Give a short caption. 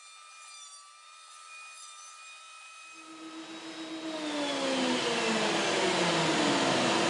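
DeWalt benchtop thickness planer running as a rough old pine plank feeds through for a light pass, heard faint and thin with a steady high whine.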